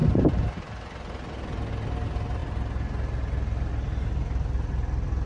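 Ford Everest's 2.5-litre diesel engine idling steadily, a low, even rumble heard from inside the cabin, with a brief loud sound in the first half-second.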